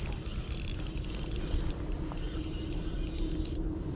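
Shimano Twinpower spinning reel being cranked to retrieve the line, its gearing giving a run of quick, fine clicks that thin out later, over a low rumble.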